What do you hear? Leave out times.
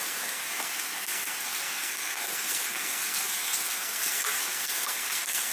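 Ice and drips falling through ice-coated tree branches.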